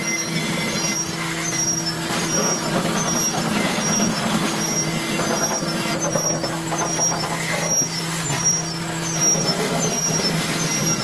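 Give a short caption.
Bandsaw running and cutting through a wooden board: a steady motor hum under the rasp of the blade in the wood.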